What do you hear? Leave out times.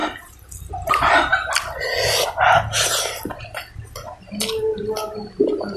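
Close-up wet eating sounds of rice and pork curry being eaten by hand: squelching, chewing and lip-smacking, with fingers squishing food on a steel plate.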